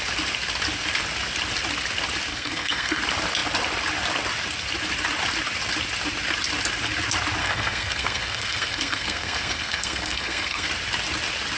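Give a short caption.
Steady light rain falling, with a few sharp ticks of drops landing close by.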